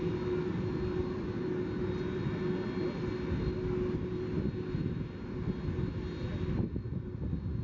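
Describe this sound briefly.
Jet engines of an Airbus A300-600ST Beluga (General Electric CF6-80C2 turbofans) idling, a steady whine over a rushing noise.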